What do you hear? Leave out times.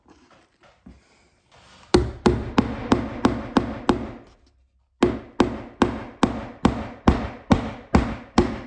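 Rubbing and scraping as a cord is pressed into a drilled channel in a pine wall board.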